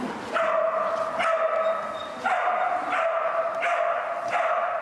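A dog barking over and over in high-pitched, drawn-out yelps, about seven in a row at a steady pace.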